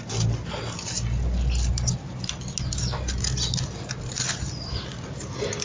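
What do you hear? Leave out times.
Handling noise as the stick-and-wire trap is held and turned: scattered light clicks and rustles.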